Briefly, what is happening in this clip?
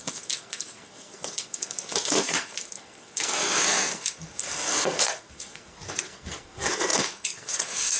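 A cardboard shipping box being torn and cut open by hand.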